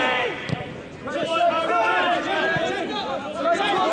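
Men's voices shouting and calling across a football pitch during play, several overlapping at once.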